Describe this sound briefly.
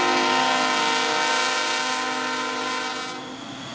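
Diesel locomotive horn blown in three long blasts as a pair of freight diesels (a Wabtec ET23DM leading CSX SD23T4 1726) run past, with their engines and wheels on rail heard between blasts.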